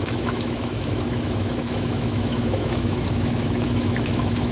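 Marinated fish pieces frying in hot oil over a medium flame: a steady sizzle with scattered small pops and crackles, over a steady low hum.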